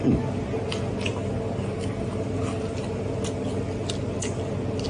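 Chewing and lip-smacking of a man eating Mexican street corn off the cob, faint wet clicks scattered through. A short loud mouth sound falling in pitch comes just after the start.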